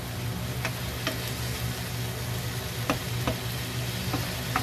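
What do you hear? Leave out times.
Tomatoes, scallions and scrambled egg sizzling in a nonstick frying pan as they are stir-fried with a wooden spatula. Scattered light clicks and scrapes of the spatula against the pan sound over the steady sizzle, with a steady low hum underneath.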